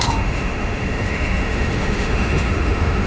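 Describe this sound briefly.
Steady machinery drone inside a ship's wheelhouse in a storm.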